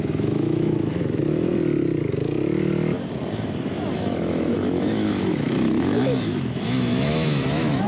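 Dirt bike engines. First one close bike runs at steady revs. After a cut, several bikes rev up and down as they climb out of a rocky stream, and near the end one engine is held at high revs.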